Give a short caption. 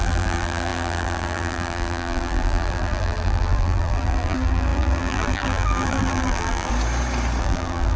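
Diesel engine of a Hyundai Robex 1300W wheeled excavator running steadily under load while it digs and loads soil, with a deep, even engine note throughout.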